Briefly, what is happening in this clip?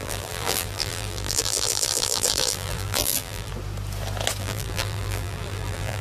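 Pressure flaking a flint arrowhead.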